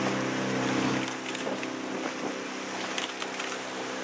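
A coaching launch's outboard motor running steadily with a low hum, easing off a little after about a second, with a few short clicks over it.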